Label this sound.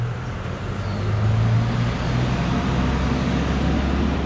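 vehicle engine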